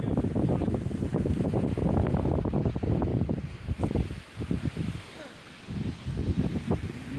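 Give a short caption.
Wind buffeting a phone microphone.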